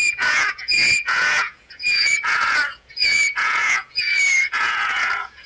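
Donkey braying: a long run of loud hee-haws, a high squealing note on the in-breath alternating with a harsher, rougher note on the out-breath, about once a second.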